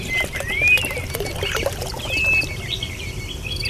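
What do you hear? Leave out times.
Outdoor nature sounds: birds chirping.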